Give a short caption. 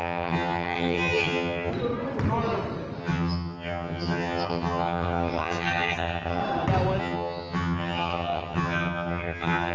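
Basketball game sounds on a hardwood gym court: the ball bouncing, sneakers squeaking, and voices, echoing in the large hall.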